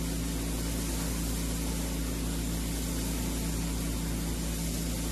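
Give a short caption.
Automatic table sandblasting machine running. A steady hiss of the abrasive blast sits over a constant low hum from the machine's motors.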